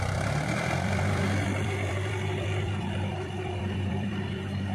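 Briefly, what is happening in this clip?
Mahindra 595 DI tractor's diesel engine running steadily under load as its cage wheels and rear tiller churn a flooded paddy field.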